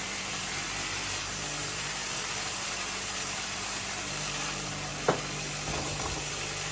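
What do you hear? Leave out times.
Record Power RSBG8 bench grinder running steadily with an even motor hum, while a bar of green polishing compound is pressed against its spinning buffing wheel.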